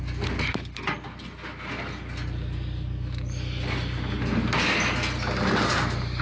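Pickup truck engine running with a steady low hum, with clunks and rattling over it that grow loudest about four and a half to five and a half seconds in.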